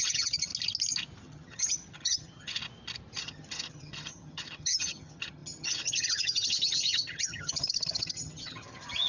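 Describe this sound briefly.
Small parrots in an aviary (cockatiels, lovebirds and budgerigars) chattering and chirping.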